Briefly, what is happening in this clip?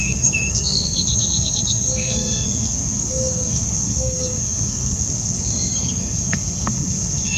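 Mourning dove cooing.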